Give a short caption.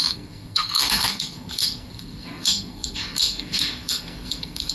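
Irregular small metallic clicks and clinks of hand tools and the compression gauge's brass adapter and hose fittings being handled on a bare diesel engine.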